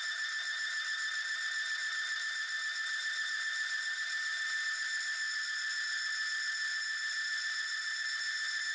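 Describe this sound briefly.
Oil film strength test machine running under load: its electric motor turns a steel ring against a test sample in hot engine oil, with a steady high-pitched squeal.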